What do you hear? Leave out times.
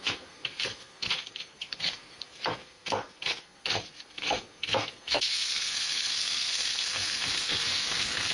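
A kitchen knife chopping cabbage on a cutting board.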